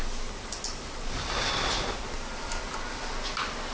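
Computer mouse button clicking three times, single sharp clicks at irregular intervals over faint room noise, as file-overwrite prompts are confirmed.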